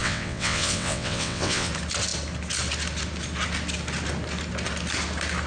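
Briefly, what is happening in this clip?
A litter of bulldog puppies eating and scrambling about in a hard plastic kiddie pool: a busy, irregular patter of small clicks and taps, over a steady low hum.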